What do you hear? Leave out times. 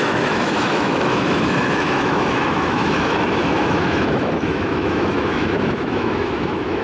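Boeing 737-700's CFM56-7B turbofan engines at takeoff thrust during the takeoff roll.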